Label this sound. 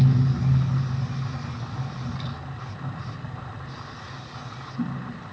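vehicle engine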